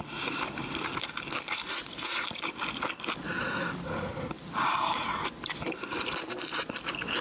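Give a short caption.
A person eating close to the microphone: repeated bites and chewing, with crunchy and wet mouth sounds in quick, irregular clicks.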